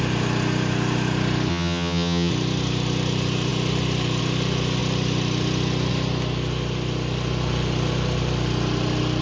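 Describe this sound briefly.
Engine driving a belt-driven sugarcane crusher, running steadily.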